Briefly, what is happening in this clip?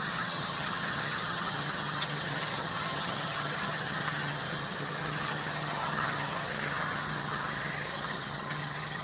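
Steady ambient noise: a constant high hiss over a low hum.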